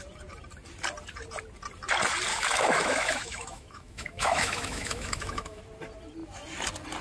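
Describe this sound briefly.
A hooked red-bellied pacu thrashing and splashing at the water's surface as it is played on a fishing rod.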